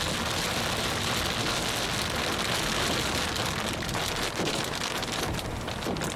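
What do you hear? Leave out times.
Heavy downpour falling steadily.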